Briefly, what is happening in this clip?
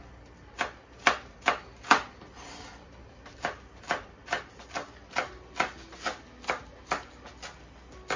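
Knife chopping shallot stems on a plastic cutting board.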